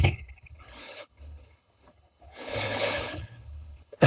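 A sharp click as a plastic fuel-line connector is pushed back onto the fuel pump flange on top of the fuel tank. A heavy breath out follows about three seconds in, and a loud thump comes near the end.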